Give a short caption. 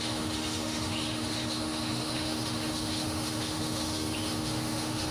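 Birds calling continuously in a wading-bird rookery, a dense, irregular chatter over a steady low hum.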